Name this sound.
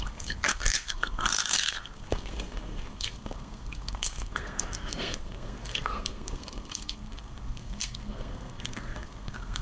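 eating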